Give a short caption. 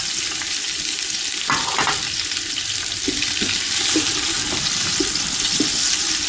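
Ghee sizzling in a large aluminium pot with sliced onions frying in it, a steady hiss. A wooden spatula scrapes and knocks against the pot a few times.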